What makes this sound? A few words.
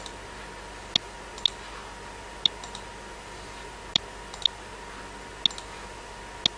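computer mouse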